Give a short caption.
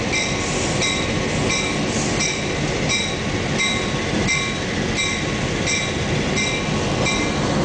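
EMD FL9 diesel locomotive's multi-chime air horn sounding a series of blasts from the cab.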